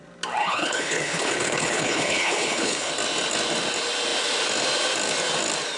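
Electric hand mixer switched on, its motor whine rising as it spins up and then running steadily as the beaters churn creamed butter, sugar and mashed banana in a glass bowl.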